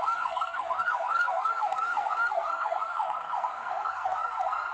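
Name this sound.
siren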